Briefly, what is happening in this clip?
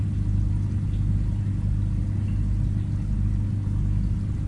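Aquarium filter running: a steady low hum with a constant wash of pouring, trickling water.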